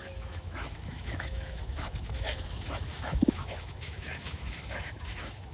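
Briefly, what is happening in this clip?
Two young pit bull-type dogs play-fighting, with scattered short growls and whines.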